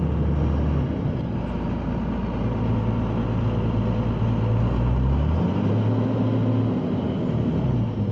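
Cat 315B L hydraulic excavator's diesel engine running close by. Its engine speed shifts several times, picking up about halfway through and easing back near the end.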